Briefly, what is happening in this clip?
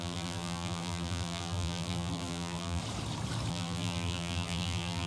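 Steady rush of running, trickling water, with a low hum underneath.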